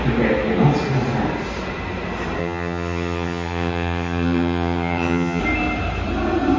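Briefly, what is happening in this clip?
Rubber-tyred Sapporo Municipal Subway Tozai Line train pulling into the platform and braking.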